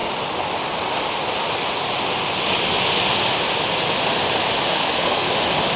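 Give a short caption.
Ocean surf breaking on the rocks at the foot of a high sea cliff, heard from the clifftop as a steady rushing noise.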